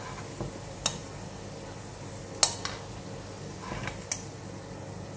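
A metal spoon clinking and scraping against a nonstick wok and a small glass bowl as fried garlic is scooped out: a few scattered sharp clicks, the loudest about two and a half seconds in, over a faint steady background.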